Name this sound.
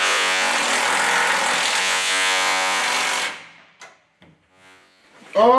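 impact wrench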